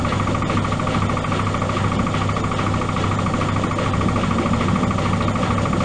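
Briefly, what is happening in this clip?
Miele Supertronic W5000 front-loading washing machine with its drum spinning at a steady speed: a constant motor hum with a steady high whine, running without pauses or reversals.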